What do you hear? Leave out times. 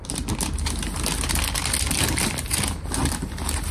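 Clear plastic bag wrapping a vinyl figure crinkling and rustling as it is handled, in irregular bursts with small clicks and taps between them.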